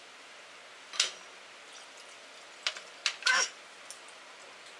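A few short crunches and clicks of people eating pani puri, the loudest about three and a half seconds in, over a steady hiss.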